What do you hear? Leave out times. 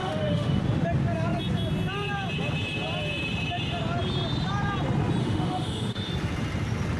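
Street traffic with vehicle horns sounding several times, under a mix of people's voices.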